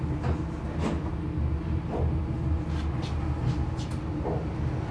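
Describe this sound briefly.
Hissgruppen AB elevator car running downward: a steady low hum from the lift in motion, with a few scattered light clicks and ticks.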